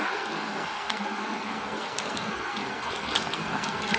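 Small plastic jewellery packets rustling and clicking faintly as they are handled and shuffled, over a steady background hiss.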